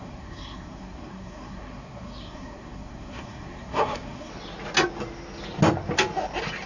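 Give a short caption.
Metal tools clattering as they are handled.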